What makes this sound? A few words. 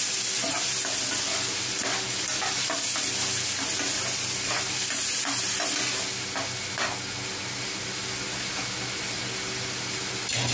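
frying food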